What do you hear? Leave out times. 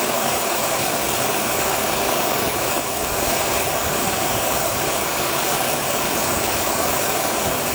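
Helicopter turbine and rotor noise.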